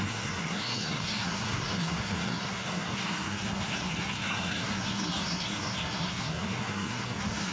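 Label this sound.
motor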